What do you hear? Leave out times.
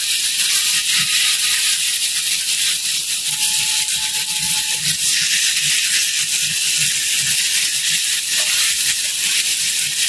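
Marinated chicken pieces shallow-frying in hot oil in a non-stick pan: a steady sizzle with fine crackling.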